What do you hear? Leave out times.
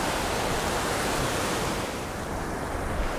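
Ocean surf.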